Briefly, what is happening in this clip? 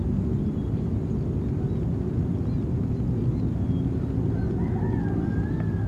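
Steady low outdoor rumble with a faint hum, over which faint short chirps come and go.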